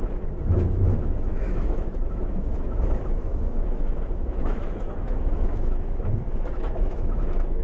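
Moving bus heard from inside, a loud steady low rumble of engine and road noise.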